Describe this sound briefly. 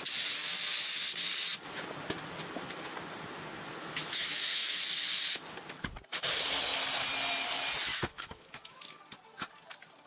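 TIG torch tack-welding aluminum body panels.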